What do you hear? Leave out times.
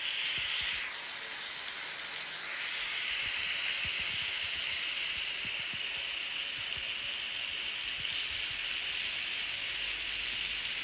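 Tandoori-marinated chicken leg pieces sizzling steadily as they shallow-fry in foaming fat in a non-stick pan.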